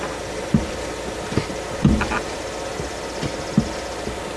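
Soft, irregular thumps and clicks, about six in under five seconds with the loudest about two seconds in, from the accelerator pedal being pressed and released during a key-on throttle test.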